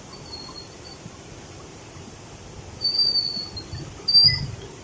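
A bird calling: short, high-pitched whistled notes, a faint one early, a clearer one about three seconds in and a short rising one near the end, over a faint low background rumble.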